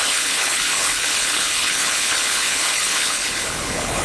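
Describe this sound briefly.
Marble baluster-shaping machine at work: water-cooled circular blades grinding into the turning stone, a steady hissing grind.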